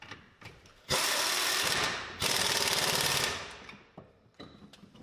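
Pneumatic impact wrench hammering on a front suspension bolt in two bursts of about a second each, after a few faint clicks of the tool being set on the bolt.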